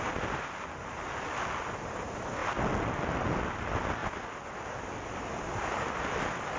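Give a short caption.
Freefall airstream buffeting a camera microphone during a tandem skydive.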